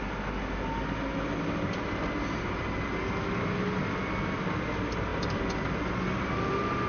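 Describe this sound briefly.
Caterpillar IT28 wheel loader's diesel engine running under load, heard inside the cab.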